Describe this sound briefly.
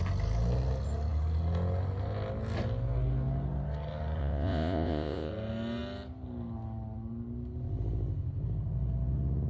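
A string of cars pulling away one after another, each engine revving up and accelerating, its rising note heard several times over as one car after another drives off.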